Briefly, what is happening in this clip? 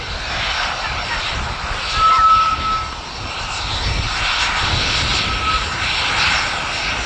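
Cessna 510 Citation Mustang's twin Pratt & Whitney PW615F turbofans running at taxi power: a steady jet rush with a faint high whine.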